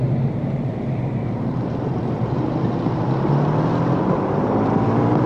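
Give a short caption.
Street traffic ambience: a steady wash of passing cars.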